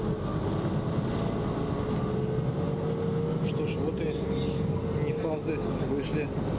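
Steady low engine and road noise inside a moving NefAZ-5299-40-52 city bus, with a steady whine that stops about five seconds in. A voice is heard over it in the second half.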